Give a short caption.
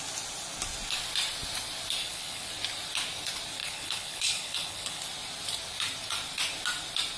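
Boondi batter being worked through a perforated steel ladle with a steel spoon, so drops fall into hot oil. Quick, irregular metallic clicks of the spoon on the ladle come over the steady sizzle of the frying oil.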